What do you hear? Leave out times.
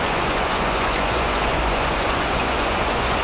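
Shallow river babbling steadily over stones and pebbles, a continuous rush of water through a rocky riffle.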